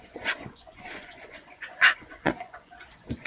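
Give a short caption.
Two dogs play-wrestling, a German shepherd puppy and an adult basenji–pit bull mix.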